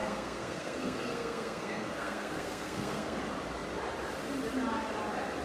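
Steady rushing noise with no clear strokes or tones, with faint voices in the background.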